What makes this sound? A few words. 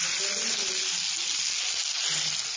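frying food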